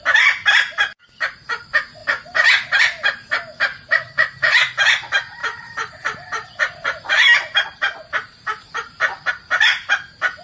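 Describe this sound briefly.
Female Javan junglefowl calling: a rapid run of short clucks.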